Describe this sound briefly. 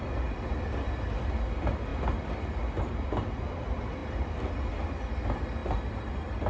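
Railway cars of a new E721 series electric train, towed unpowered, rolling slowly past: a steady low rumble of wheels on rail with irregular clicks as the wheels cross rail joints.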